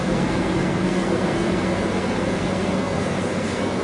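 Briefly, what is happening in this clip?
Cabin noise inside a MAZ-103.485 city bus under way: a steady mix of engine and road noise.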